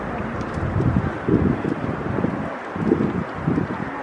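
Wind buffeting the microphone in irregular low gusts over a steady outdoor hiss.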